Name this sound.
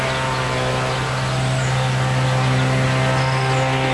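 diesel locomotive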